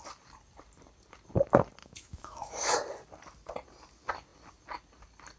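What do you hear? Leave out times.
Close-miked chewing of a person eating rice and curry by hand: a steady run of short mouth clicks and smacks, with a few louder bites now and then.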